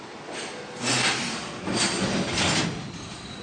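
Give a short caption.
Long freight train of container flat wagons rolling past close by: a steady rumble of steel wheels on rail, broken by sharp knocks, often in pairs, as the wagons' wheels cross rail joints.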